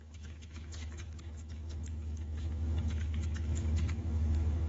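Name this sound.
computer keyboard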